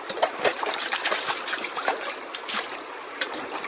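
Water splashing and trickling as a dish is washed by hand: irregular short splashes over the steady rush of a river.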